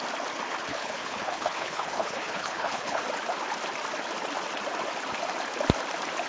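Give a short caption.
A small hillside stream running and babbling over rocks.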